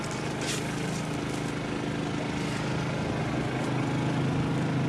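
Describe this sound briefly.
A steady engine or motor hum.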